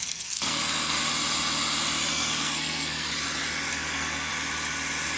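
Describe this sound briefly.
LKT 80 forestry skidder's diesel engine running, its pitch rising and falling as it is revved under work.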